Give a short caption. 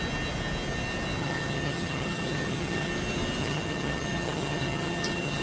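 Steady running noise of an electric train heard from inside a passenger car: a continuous rumble with faint, steady whining tones over it.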